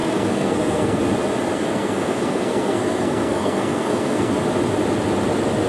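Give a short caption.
A pothole patching machine running steadily, heard from inside the operator's cab.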